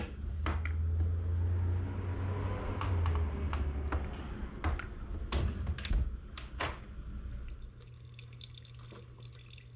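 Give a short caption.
Water dripping, with small clinks over a steady low hum.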